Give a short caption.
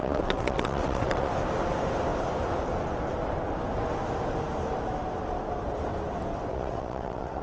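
Super73 RX electric bike riding along a paved street: steady wind and tyre-on-asphalt noise, with a drive hum whose pitch drifts slowly up and down with speed, and a few light clicks.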